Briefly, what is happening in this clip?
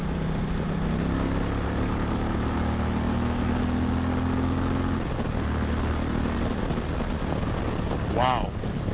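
Indian Challenger's liquid-cooled V-twin engine running at a steady cruise, heard from the rider's seat.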